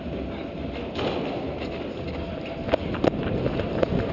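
Steady background noise on an indoor paintball field, with a few separate sharp cracks in the last second and a half.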